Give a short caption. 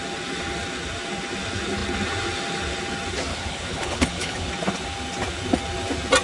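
Mini lathe running, its motor and spinning chuck giving a steady hum with a constant whine.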